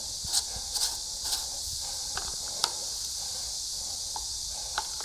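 Scattered scrapes and sharp clicks as a metal rod is worked against a plugged drain pipe end, over a steady high hiss.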